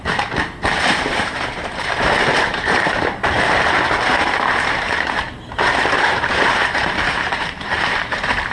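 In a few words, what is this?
aluminium foil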